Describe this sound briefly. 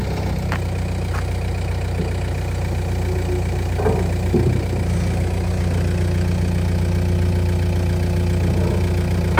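Liebherr L508 Compact wheel loader's diesel engine running.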